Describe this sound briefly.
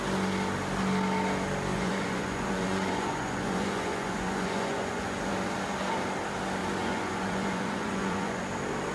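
PE/PP film washing line running.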